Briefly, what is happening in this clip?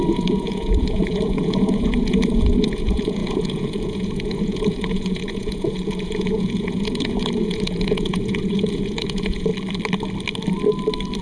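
Underwater sound on a submerged camera: a steady, muffled low water rush with scattered faint clicks. Four or five faint, short wavering tones come through it.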